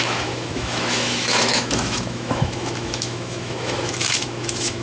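Small handling noises: scattered short clicks, taps and rustles, bunched in the second half, with a dull bump just before the end, over a steady low hum.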